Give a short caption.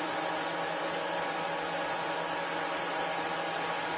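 CNC lathe boring the inside of a spinning workpiece: steady cutting and machine noise with a high whine that slowly falls in pitch.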